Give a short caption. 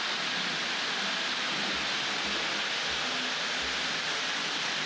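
OO-gauge Hornby model train running on its track: two Class 5 model steam locomotives hauling a long rake of coaches, with a steady, even rushing whirr of the motors and the wheels on the rails.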